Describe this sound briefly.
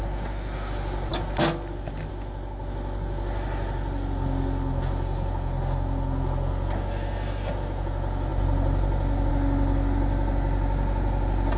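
Diesel engine of a JCB 3DX backhoe loader running steadily as it digs soil and loads a trolley.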